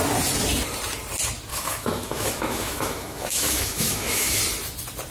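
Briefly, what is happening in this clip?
A knife cutting through a baked pizza's crust on a wooden board: faint, irregular crackles and sharp clicks.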